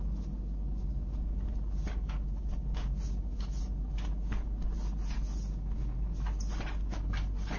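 Hands brushing flour across a tabletop and rolling soft dough into a log: a scatter of short, soft scrapes and rustles. A steady low hum runs underneath.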